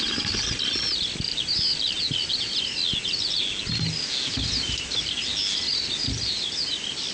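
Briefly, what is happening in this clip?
Songbirds singing in a dense, unbroken chorus of quick high chirps and trills, with a few faint low knocks now and then.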